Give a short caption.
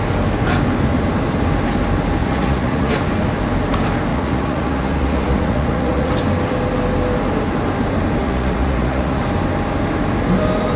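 Steady low rumble of container-port machinery and distant traffic across the harbour water, with a few faint clicks and short faint tones.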